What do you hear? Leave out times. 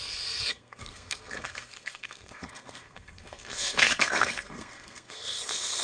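Plush toys handled on a bed: several short breathy hissing and rustling bursts.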